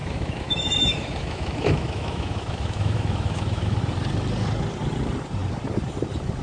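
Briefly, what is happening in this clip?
Roadside traffic noise from passing vehicles.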